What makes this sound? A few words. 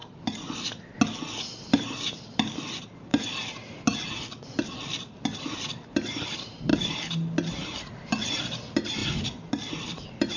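knife sharpening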